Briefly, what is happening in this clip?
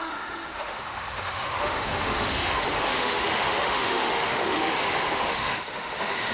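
Electric commuter train sounds a short horn blast.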